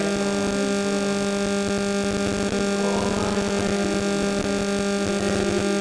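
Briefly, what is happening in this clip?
Steady electrical mains hum with a buzzy edge, held at one pitch without change, with faint wavering sounds beneath it.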